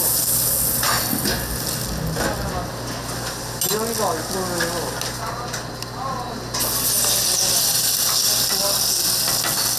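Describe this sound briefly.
Korean street-toast fillings frying on a flat griddle, sizzling steadily, with a few sharp clicks of a metal utensil.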